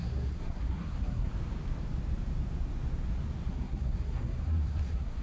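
Steady low rumble and hiss of lecture-hall room noise with no one speaking, and two faint ticks near the end.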